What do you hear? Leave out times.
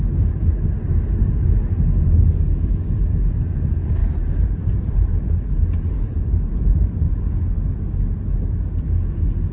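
Low road and engine rumble heard inside a car driving slowly.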